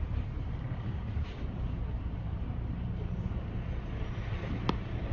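Double-decker bus running, its engine and road noise heard as a steady low rumble from inside the cabin, with one short sharp click about five seconds in.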